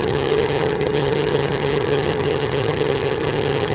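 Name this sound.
scooter engine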